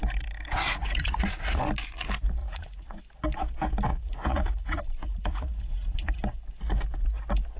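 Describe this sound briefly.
Muffled underwater water noise picked up through an action camera's waterproof housing during a spearfishing dive, with scattered clicks and knocks.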